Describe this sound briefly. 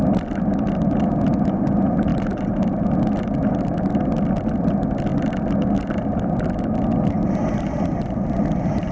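Steady wind and road rush on a bicycle-mounted camera riding along a road, with motor traffic in it. Frequent small clicks and rattles run through it.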